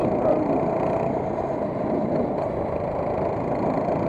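Motovox 5 hp minibike engine running steadily as the bike rides along, mixed with wind noise on the helmet camera's microphone.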